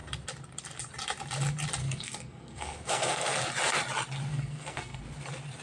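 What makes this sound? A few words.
plastic bag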